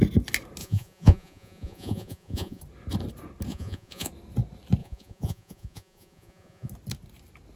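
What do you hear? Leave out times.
Close handling sounds of a small die-cast toy car body and a glue bottle.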